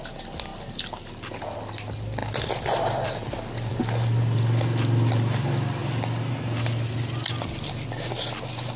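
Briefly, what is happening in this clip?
A person chewing and biting food close to the microphone, with crisp crunches and many sharp clicks and smacks.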